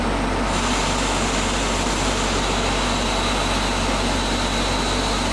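Hot air rework station blowing a steady hiss with a thin high whine, reflowing pre-tinned pads to solder a resistor in place. The whine drops out for about a second near the start, then returns.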